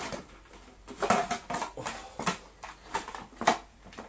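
Irregular clicks and knocks from the Electrolux Slimline 185 vacuum cleaner's cord rewind reel and housing parts being handled and turned, about half a dozen sharp strokes spread over a few seconds.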